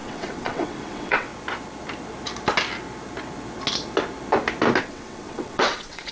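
Scattered small clicks and taps of a plastic pill bottle and its cap being opened and handled, about ten in all, over a steady hiss.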